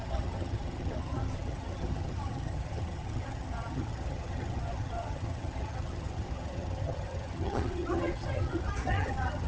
Jezycki Market, Poznan - market fan
recored at a vegetable market located in the heart od Jezyce district. vendors offering their goods, packing items. rumor of customers moving around, asking about prices and availability of produce. traffic from streets around the market. clearly audible rattle and hum is coming from a nearby fan attached to the stall in order to move air under thick stall roofing. (roland r-07)